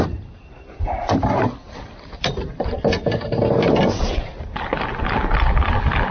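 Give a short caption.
Fishing reel being cranked while a hooked fish is played, its gears giving a run of fine rapid clicks.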